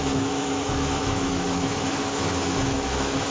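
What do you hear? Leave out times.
Miniature supercharged V8 model engine in an RC boat, running steadily at an even speed.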